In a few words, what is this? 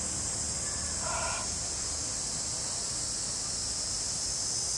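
insects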